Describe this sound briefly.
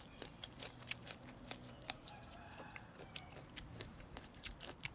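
Close-up chewing and crunching on pork rib bones.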